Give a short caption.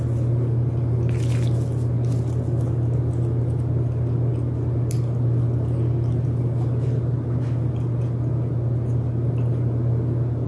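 Chewing and biting into crispy broasted chicken, with scattered short crunchy clicks, over a steady low hum.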